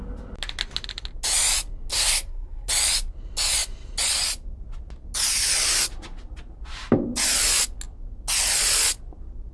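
Aerosol rattle can of lacquer spraying in a series of short hissing bursts, about ten in all, a few of them held a little longer. A few quick ticks come just before the first burst, and a single sharp knock about six and a half seconds in is the loudest sound.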